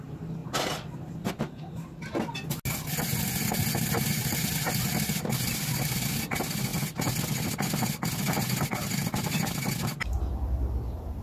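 Toasted spice seeds tipped from a steel frying pan into a mortar, with a few clatters. Then a wooden pestle pounds and grinds them: a steady gritty scraping with knocks about once or twice a second, which cuts off suddenly near the end.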